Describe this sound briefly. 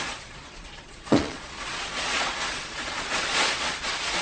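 Plastic packaging bag rustling and crinkling steadily as a vacuum-sealed dog bed is pulled out of it and the plastic is handled.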